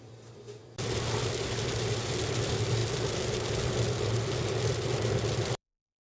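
Car driving along a highway, heard from inside the cabin: a steady low engine hum under even road and tyre noise. It starts about a second in and cuts off abruptly near the end.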